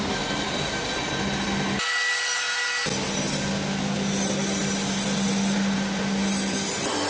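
Steady workshop machinery noise with a constant low hum. The sound changes abruptly about one and a half seconds in, again a second later, and once more near the end.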